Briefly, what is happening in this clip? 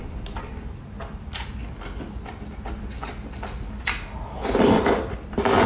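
Close-miked eating: chewing and slurping mouth sounds, with chopsticks tapping against a glass bowl again and again.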